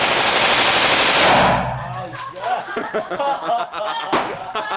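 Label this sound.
machine gun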